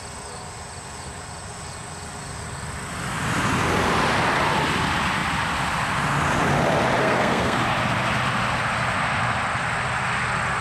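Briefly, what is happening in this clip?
A motor vehicle passing by on a road.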